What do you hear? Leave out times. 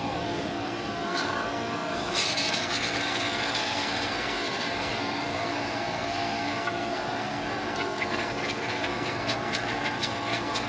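Air compressor running steadily while it blows the water out of an RV's fresh-water lines, with compressed air hissing and spitting water from the open lines.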